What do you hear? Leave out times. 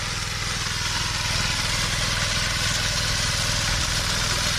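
BCS 622 reaper binder's small engine running steadily while the machine cuts wheat, with a hiss from the working machine above the engine note. It starts abruptly and grows steadily louder as the machine comes close.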